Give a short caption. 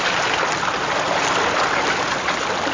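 Steady rushing and splashing of choppy river water churned by passing ships' hulls, with a faint steady low hum underneath.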